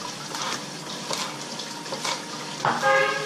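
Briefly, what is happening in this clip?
Kitchen knife chopping green onions on a wooden cutting board.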